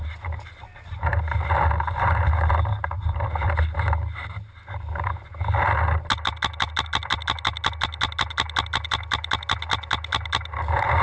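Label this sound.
paintball marker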